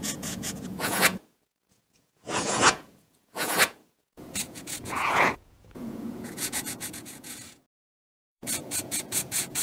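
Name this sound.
pencil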